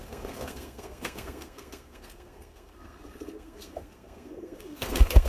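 Uzbek two-crested pigeons cooing softly in a loft. About four and a half seconds in, a burst of loud, rapid rustling and knocks takes over.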